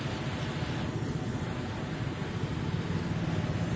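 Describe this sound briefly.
Steady rushing of turbulent floodwater churning below a bridge, with wind rumbling on the microphone.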